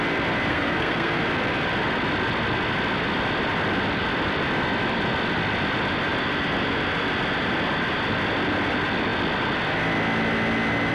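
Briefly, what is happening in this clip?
ParkZone Super Cub RC plane's electric motor and propeller heard from its onboard camera, a loud steady whine with wind rush on the microphone; the pitch shifts a few times with the throttle.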